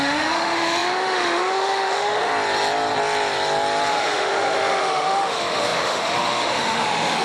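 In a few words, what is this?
truck engine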